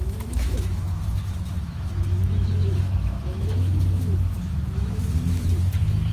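Domestic pigeon cooing: a run of low, rising-and-falling coos, about one a second, over a steady low rumble.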